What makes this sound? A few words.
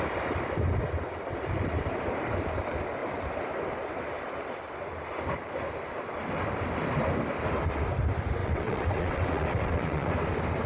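ocean waves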